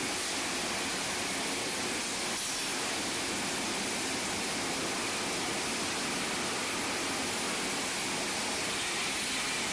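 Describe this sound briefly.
Brass rod straightening machine running: a loud, steady, hiss-like mechanical noise that holds even throughout.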